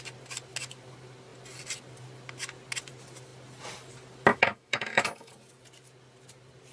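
Small clicks and scrapes of a screwdriver working on the plastic brush-holder ring of a Kress 802 WS angle grinder, with a quick cluster of sharper clicks about four and a half seconds in.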